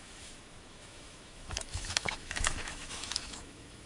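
Rustling and handling noise: a quick run of clicks, rustles and soft low thumps for about two seconds, starting a little under two seconds in, as a hand moves over a cat's fur and a fleece blanket.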